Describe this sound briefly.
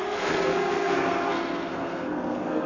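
Racing superbike engines revving hard as a pack of motorcycles laps the circuit, their pitch sliding up and down as they brake and accelerate through the corners.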